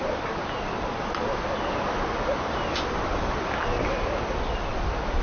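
Two sharp snips of bonsai pruning cutters cutting small acacia twigs, about a second and a half apart, with a fainter click near the end. Faint short falling chirps repeat in the background.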